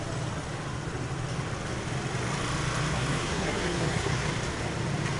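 Steady street noise of motor scooters running through a busy market lane.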